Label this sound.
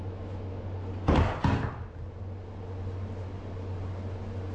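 broom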